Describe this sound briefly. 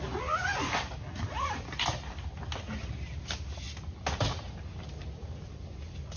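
Belongings being rummaged through and moved in a storage unit: rustling, clicks and knocks.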